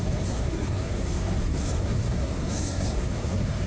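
Marker pen writing on a whiteboard: a few short, faint squeaky strokes, the longest just before three seconds in.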